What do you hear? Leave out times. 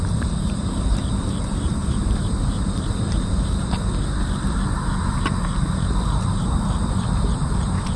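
An orange tabby kitten eating wet cat food from a stainless-steel tray close to the microphone, with scattered faint clicks of chewing and licking. Behind it run a steady high trilling of insects and a louder low steady rumble.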